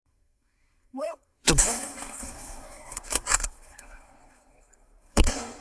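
Two unsuppressed-loud rifle shots, about three and a half seconds apart, each followed by a long rolling echo across the field, taking a pair of coyotes. A short high call, rising and falling, sounds about half a second before the first shot. A few sharp clicks fall between the two shots.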